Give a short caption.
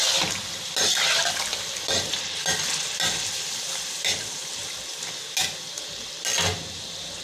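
Chicken pieces sizzling as they fry in oil in an iron karahi, with a spatula stirring and scraping against the pan in frequent, irregular sharp strokes over the steady hiss.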